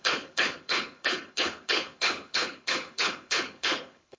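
Ball-pein hammer tapping a small nail into the top of a clinker plank's half lap at the transom, in quick, even light strikes, about three or four a second. The strikes pause briefly near the end and then start again.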